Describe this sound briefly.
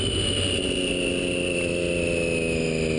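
Triumph Daytona 675's inline three-cylinder engine heard from the rider's seat.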